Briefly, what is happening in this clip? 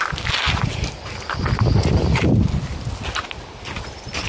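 Footsteps crunching on a gravel road, irregular steps with a few louder scuffs.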